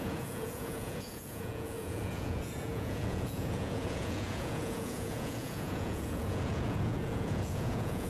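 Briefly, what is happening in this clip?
Double-stack intermodal well cars rolling past close by: continuous loud wheel-on-rail noise, with a whining squeal that keeps coming and going and an occasional sharp knock.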